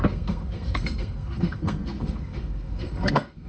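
Several short metallic clicks and knocks as the sheet-metal housing and manual-release clutch of a single-phase sliding-gate gear motor are handled. A steady low rumble runs underneath and stops sharply near the end.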